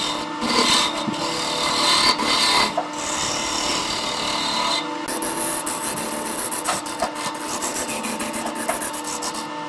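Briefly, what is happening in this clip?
A turning tool cutting into a wood blank spinning on a lathe: a continuous rough scraping and shaving sound, uneven in loudness, with a faint steady hum beneath.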